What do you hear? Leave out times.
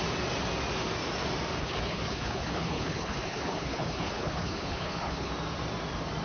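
Heidelberg sheetfed offset printing press running.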